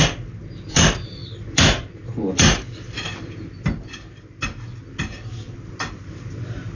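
Hand hammer striking masonry five times in a steady rhythm, a little faster than one blow a second, each a sharp, ringing crack. Several lighter, irregular knocks follow in the second half.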